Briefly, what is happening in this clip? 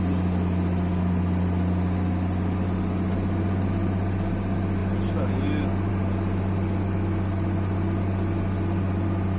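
Car engine running steadily with a low drone, heard from inside the cabin.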